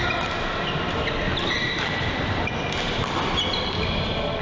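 Badminton play on several courts: sneakers squeaking on the court mats and rackets hitting shuttlecocks, many short squeaks and sharp taps overlapping, echoing in a large sports hall.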